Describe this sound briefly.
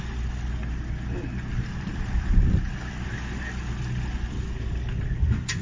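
Boat engine running steadily with a low hum, under a wash of wind and water noise.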